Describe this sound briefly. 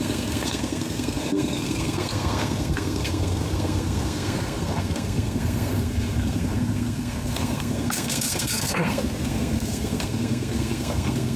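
An engine idling with a steady low hum.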